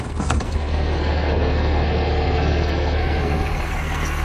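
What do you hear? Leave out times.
An engine or motor running steadily with a low hum.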